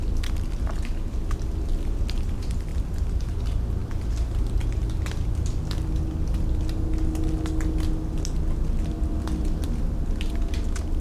Beselich Niedertiefenbach, Deutschland - night ambience, light rain
place revisited, night ambience
(Sony PCM D50, Primo EM 172)
Beselich, Germany, 23 December 2021